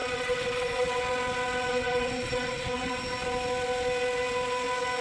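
CNC router spindle running at speed with a steady high whine and overtones, its bit carving a pattern into a wooden plank with a rough cutting noise beneath the whine.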